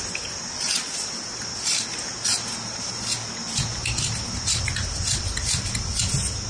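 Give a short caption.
Whittling knife carving Eastern white pine.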